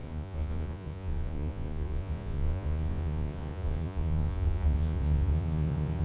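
Engine and road noise inside a moving road vehicle: a low rumble that grows louder, with a steady engine hum coming up near the end.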